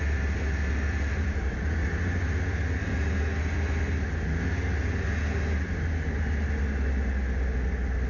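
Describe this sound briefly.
1989 Yamaha Phazer snowmobile's two-stroke engine running steadily at about half throttle while the sled travels across snow, its pitch wavering slightly with no big revs or drops.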